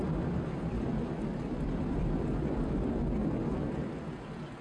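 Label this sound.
thunder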